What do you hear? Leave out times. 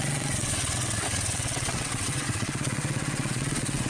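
Motorcycle engine running steadily with an even firing beat while the bike rides along.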